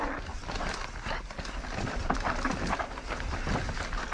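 Mountain bike riding fast over a rocky dirt singletrack: tyres crunching and clattering over rocks and roots, with the bike rattling over the bumps. Wind rumbles on the microphone underneath.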